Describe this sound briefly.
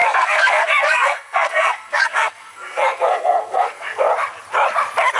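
Many harnessed sled dogs yipping, barking and howling together in a dense, continuous chorus of high, excited yelps.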